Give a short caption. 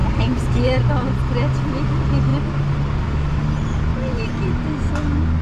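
Steady low hum of road traffic or an idling vehicle engine, with people's voices talking in the background.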